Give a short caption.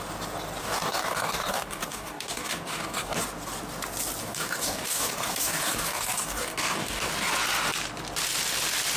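Cardboard packaging handled close up: boxes sliding, tapping and being opened, with irregular rustles and clicks.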